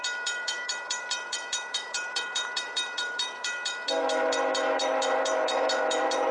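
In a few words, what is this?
crossing bell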